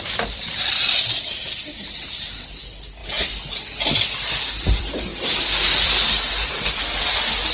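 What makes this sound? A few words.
leaves rustling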